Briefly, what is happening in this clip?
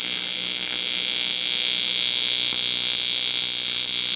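AC TIG welding arc buzzing steadily while cast aluminum is welded at about 130 amps with filler rod.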